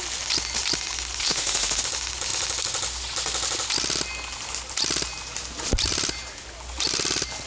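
Airsoft rifles firing on full auto, a fast rattle of shots. The firing is near-continuous at first, then breaks into short bursts of about half a second, roughly one a second.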